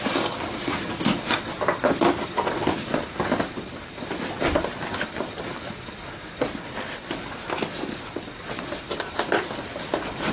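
Fabric rustling with scattered small plastic clicks and taps as hands press and tuck the padded seat into a Chicco Band baby walker's plastic frame.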